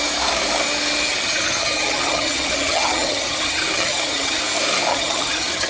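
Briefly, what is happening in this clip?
Electric hand mixer running steadily, its beaters churning a thin liquid ice cream mixture in a steel pot.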